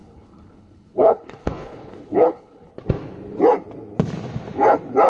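A dog barks repeatedly, about one bark a second, while fireworks go off: two sharp bangs, then a hissing crackle from about four seconds in as a rocket climbs.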